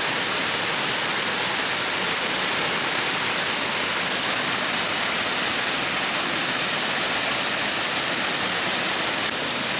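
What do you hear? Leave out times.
Running water rushing steadily, an even hiss with no pauses.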